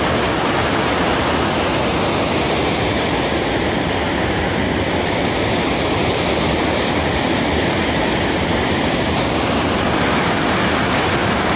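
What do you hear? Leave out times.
Partly frozen waterfall: a steady rush of falling water whose tone shifts slowly up and down.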